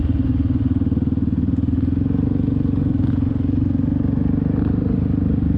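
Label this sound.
ATV engine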